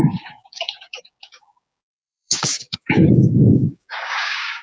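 A computer keyboard clicking as the search term "cyberchef" is typed, between short low vocal sounds, with a breathy hiss near the end.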